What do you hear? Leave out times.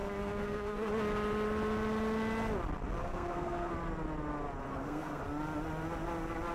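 Rotax Junior Max kart's 125 cc single-cylinder two-stroke engine, loud and close, revving up and down as the kart pulls away.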